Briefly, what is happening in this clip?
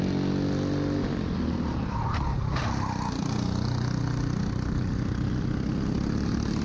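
Briggs & Stratton LO206 four-stroke single-cylinder kart engine running at racing speed close to the microphone.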